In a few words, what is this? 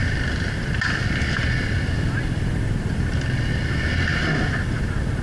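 ambience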